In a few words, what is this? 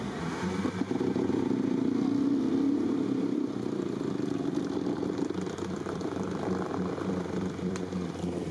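car engine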